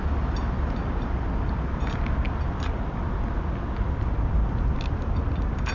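A cat crunching dry kibble from a metal dish: short, sharp crunches and clicks come every so often, clustered near the middle and end, over a steady low rumble.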